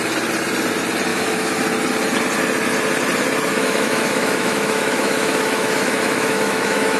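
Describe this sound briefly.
Zetor 7211 tractor's four-cylinder diesel engine running steadily under load while pulling a four-furrow plough, heard from inside the cab as an even drone.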